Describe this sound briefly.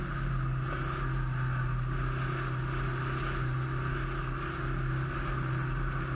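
In-car sound of a Spec Racer Ford's four-cylinder engine running hard on track.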